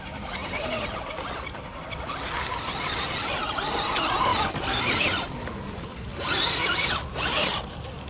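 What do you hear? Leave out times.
Small electric motors and geared drivetrains of 1/10-scale RC crawlers whining as they climb a slope, swelling in short bursts of throttle, with dry leaves crackling under the tyres.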